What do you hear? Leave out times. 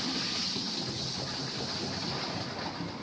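Inner-tank welding machine for solar water heaters running on a steel tank.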